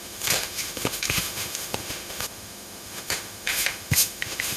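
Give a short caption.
Knife blade cutting through the old stitching threads in a leather wallet's seams: irregular sharp snips and clicks, often several in quick succession, with short pauses between.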